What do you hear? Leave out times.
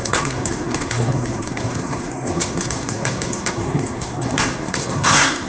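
Metal spoon clicking and scraping against a pan of cooked rice as salt is sprinkled in.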